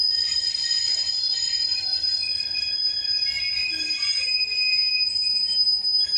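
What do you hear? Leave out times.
Passenger train's brakes squealing as it slows to a stop at a platform.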